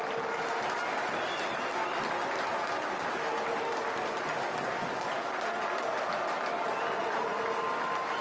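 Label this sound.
crowd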